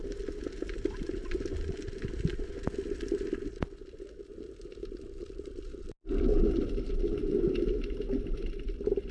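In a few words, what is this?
underwater ambience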